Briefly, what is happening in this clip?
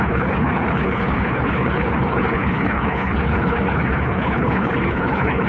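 Passenger boat's engine running at a steady, unbroken low drone, heard from inside the cabin, with a constant rushing noise over it.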